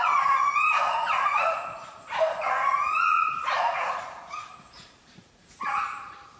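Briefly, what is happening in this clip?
Beagles baying on the track of a snowshoe hare.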